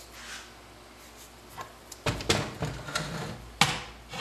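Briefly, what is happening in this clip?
Cast-aluminium TH350 transmission case clunking and scraping against a steel workbench as it is turned over and shifted by hand. The knocks come in irregular clusters.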